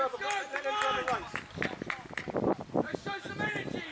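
Distant shouting and calling voices across a football pitch, not clear enough to make out words, with a few sharp knocks in the middle of the stretch.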